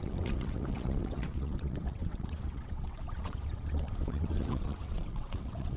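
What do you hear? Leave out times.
Water sloshing and splashing around a striped bass held by the lip at the boat's side, with steady wind rumble on the microphone and many small crackling splashes.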